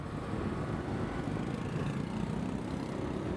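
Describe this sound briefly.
Heavy city traffic heard from a moving motorbike taxi: a continuous mix of engine noise from motorbikes, buses and cars, with engine pitches gliding up and down as the vehicles speed up and slow.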